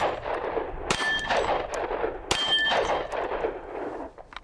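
Two 9mm pistol shots about a second and a half apart, each with a steel plate target ringing with a clang and a long echoing tail; a shot just before rings on into the start.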